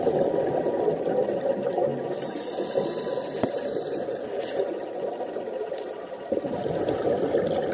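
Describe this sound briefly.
Scuba regulator breathing heard underwater.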